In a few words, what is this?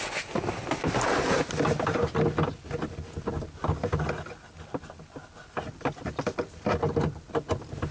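car engine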